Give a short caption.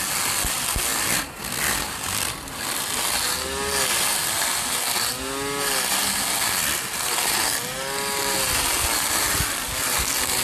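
Small handheld electric grass trimmer running while cutting grass, a continuous whir whose pitch swells and falls back again and again.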